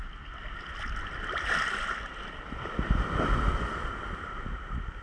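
Sea water lapping and sloshing around a camera held at the surface, with uneven low thumps, strongest a little past the middle.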